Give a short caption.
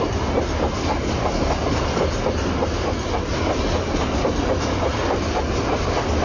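Long Babaranjang coal train's hopper wagons rolling past close by: a steady, dense clickety-clack of steel wheels over the rail joints over a low rumble.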